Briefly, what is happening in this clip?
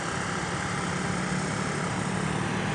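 Steady rumble of running engines.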